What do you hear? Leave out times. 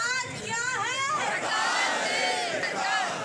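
A crowd of protesters shouting slogans together, led by a woman shouting into a handheld microphone.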